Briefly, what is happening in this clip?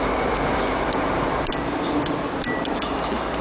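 1890s Singer 12K hand-crank sewing machine's mechanism clicking as its crank is turned by hand.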